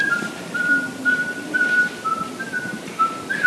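A person whistling a short tune, fairly quietly: a run of about a dozen short notes stepping up and down in pitch.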